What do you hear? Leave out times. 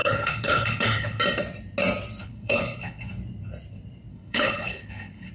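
Metal clinks and knocks of a stainless steel pan and utensil as thick cooked coconut pudding is poured and scraped out into a glass bowl.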